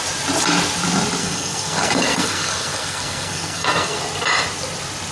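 Hot oil with garlic-ginger paste and whole spices sizzling in an aluminium pot as raw mutton pieces are added and stirred in with a spatula. A steady sizzle runs under four short, louder clatters and surges of sizzling as the meat goes in.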